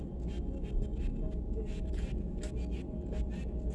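A person chewing food with wet mouth clicks and smacks, several a second and irregular, over a steady low hum.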